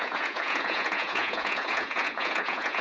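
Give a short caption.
Audience applauding: many hands clapping densely and steadily at the close of a talk.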